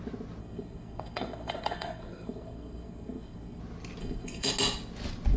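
A metal teaspoon tipping cinnamon into a stainless steel mixing bowl. Soft clicks and scrapes of the spoon and spice jar come first, then a quick run of sharp taps of the spoon against the bowl a little over three-quarters of the way through.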